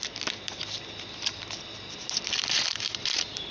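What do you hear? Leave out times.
Foil trading-card pack from a 2015 Panini Donruss Soccer box crinkling and being torn open by hand, in irregular clusters of sharp crackles and rustles.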